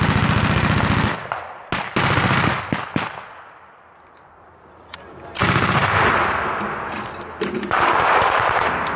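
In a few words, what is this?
machine gun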